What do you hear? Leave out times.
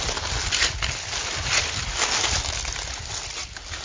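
Dry fallen leaves crackling and rustling in irregular short bursts as a metal detector's coil is swept over and brushes through them.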